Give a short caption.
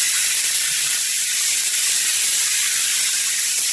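Gravity-feed spray gun hissing steadily as compressed air atomises paint.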